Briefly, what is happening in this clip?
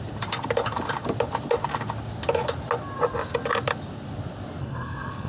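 A 3/8-inch drive ratchet on an extension and spark plug socket clicking as it loosens and unscrews an old spark plug.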